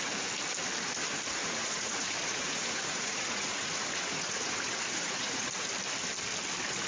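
Steady rain falling, with scattered sharper drop taps.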